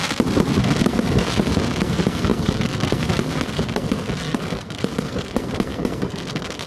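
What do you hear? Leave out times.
Fireworks barrage.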